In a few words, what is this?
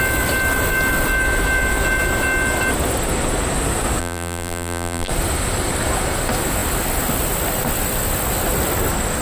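steam train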